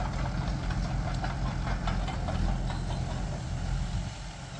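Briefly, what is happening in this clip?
Diesel engine of heavy earthmoving equipment running steadily at an even pitch.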